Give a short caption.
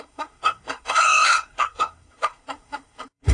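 Chickens clucking.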